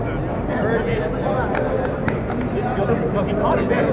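Indistinct voices of several players talking and calling out across an open field, with a few short sharp clicks about two seconds in.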